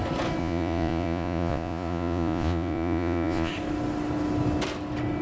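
Hydraulic pump unit of a Horn HMT2 CNC tube bender running with a steady hum that dips slightly in pitch about halfway through. A few brief hissy clicks sound over it.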